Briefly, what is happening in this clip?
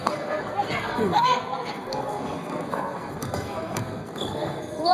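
Basketball game sounds in a large echoing gym: a basketball bouncing on the hardwood court.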